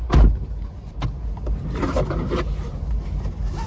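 Handling noise from a handheld phone: one loud knock a little under half a second in, then scattered clicks and rubbing as it is moved about, over the steady low rumble of a car cabin.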